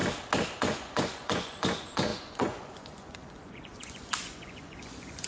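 Rapid, even hammer blows driving a nail into the wooden batten that holds down a shed's roof tarp, about three strikes a second, nine in all, stopping about two and a half seconds in. A single lighter knock follows about a second and a half later.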